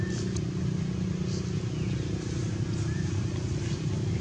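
Steady low motor drone, like an engine running, even throughout. Two faint, short high chirps sound over it, one just after the start and one about three seconds in.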